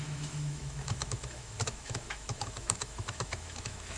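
Typing on a computer keyboard: a quick, irregular run of key clicks as a word is typed, starting about a second in, over a low steady hum in the first second.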